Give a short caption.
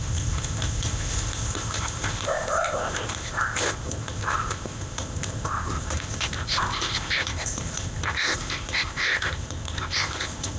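Miniature schnauzers panting rapidly, with a few short whines.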